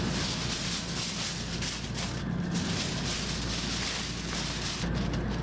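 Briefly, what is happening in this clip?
Aluminium foil crinkling and crackling as it is folded and pressed tightly around a smoked beef brisket, the foil wrap stage of the cook.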